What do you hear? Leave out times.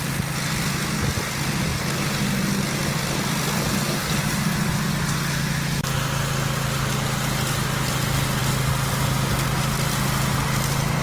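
Grillo Climber 9.18 ride-on mower's engine running steadily under load while it cuts long grass, a constant low hum with the cutting noise over it. The sound jumps abruptly a few times.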